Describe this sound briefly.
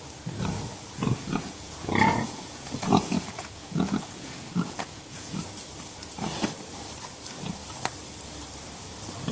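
Pigs grunting.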